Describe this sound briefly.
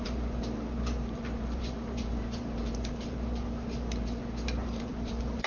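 Metal kitchen tongs clicking lightly and irregularly as they pick up and lay down blanched garlic chives, over a steady low hum.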